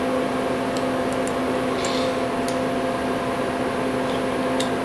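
Steady machine hum, with a few faint, light clicks of the steel parallels under a brass tube being handled and tapped in the milling vises.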